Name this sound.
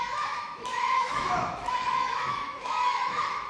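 wrestling slam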